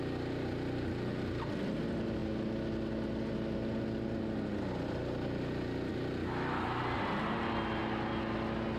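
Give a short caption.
Craftsman 522 snowblower's 5 hp Tecumseh Snow King engine running at high speed.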